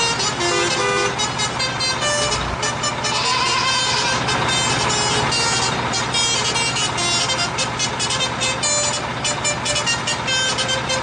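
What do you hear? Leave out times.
Motor vehicle engine running steadily, with a tune of short, repeated tones over it.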